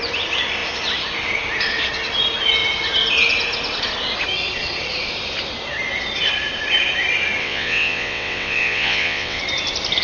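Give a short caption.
Several forest songbirds singing at once, a dense mix of overlapping chirps and short phrases.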